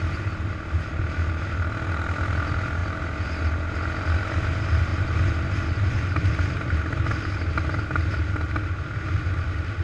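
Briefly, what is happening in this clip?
Off-road vehicle engine running under way on a dirt trail, its pitch rising and falling with the throttle, over heavy wind rumble on the microphone.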